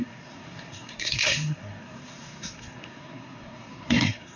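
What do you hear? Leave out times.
Small wrapped plastic amulet cases being handled, unwrapped and set down on a table: a few scattered clicks and light knocks.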